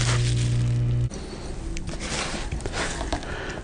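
A steady low hum stops abruptly about a second in, followed by faint rustling and light clicks of cardboard packaging being handled.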